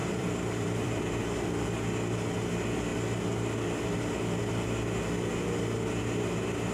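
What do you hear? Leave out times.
Steady hum of an Oxford Plasmalab 133 plasma etch system's vacuum pumps and support equipment running, several low held tones over an even whirring noise.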